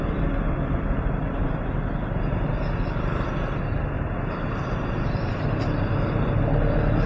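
Motorcycle being ridden at speed: a steady rush of wind and road noise with the engine's drone underneath.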